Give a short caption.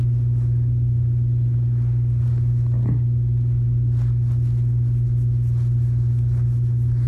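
A steady low hum, with a few faint brief rustles.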